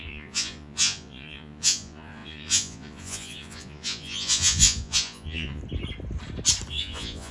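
A pet bird giving short, scattered chirps, mixed with the crinkle and rustle of a plastic bubble mailer and a paper slip being handled, louder about halfway through.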